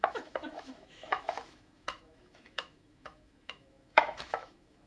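Irregular clinks and knocks of kitchen utensils being handled during gujiya and roti making, about a dozen separate strikes, the loudest about four seconds in.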